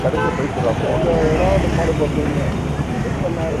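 Road traffic rumble with voices talking in the background.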